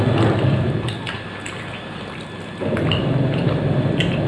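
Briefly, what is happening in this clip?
Hand eating from a steel plate.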